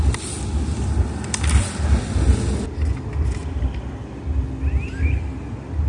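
Wind buffeting the microphone with a pulsing low rumble, over which a machete knocks twice against a freshly cut bamboo pole and the pole's leaves rustle. About four and a half seconds in, a bird gives a few short chirps.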